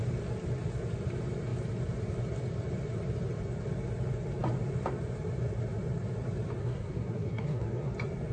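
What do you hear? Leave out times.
Pork, okra and mushrooms sizzling in a frying pan as they are stir-fried with a wooden spatula, over a steady low hum.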